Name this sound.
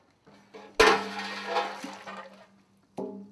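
aerosol spray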